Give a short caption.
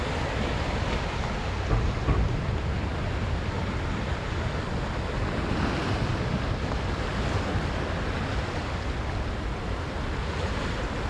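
Sea surf washing steadily against a rocky shore, with wind rumbling on the microphone.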